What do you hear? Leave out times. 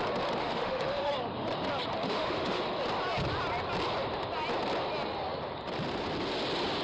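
A fireworks display exploding overhead, loud and dense throughout with several sudden surges in level, mixed with voices from the watching crowd.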